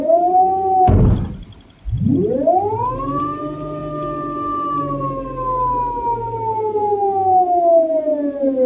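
A 2011 Nissan Leaf permanent-magnet AC motor spinning with no load, its whine rising in pitch as it speeds up. About half a second in there is a loud bang and the whine cuts off: the throttle set to zero while it is still spinning, the strong magnets bringing it to a sudden halt. It then spins up again, the whine climbing and then slowly falling in pitch.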